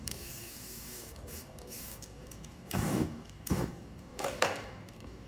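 Aerosol spray paint cans hissing in short bursts. About two and a half seconds in comes a loud rush as the wet spray paint on the board is set alight. A sharp click and another short burst of spray follow.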